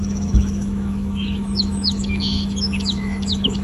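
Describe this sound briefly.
Birds chirping outdoors.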